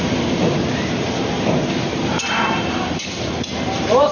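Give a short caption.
Busy restaurant kitchen din: a steady rush of noise from the lit gas burners and exhaust fans.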